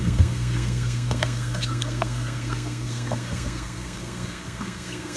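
A German shepherd puppy's claws clicking faintly and irregularly on a hardwood floor as she shifts and settles into a sit, over a steady low hum.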